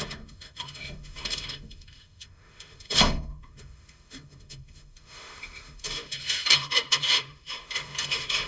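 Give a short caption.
Thin wire being uncoiled and bent by hand, scraping and rubbing with small clicks, while a terracotta flower pot and its saucer are handled.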